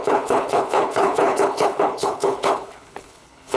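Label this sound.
knife chopping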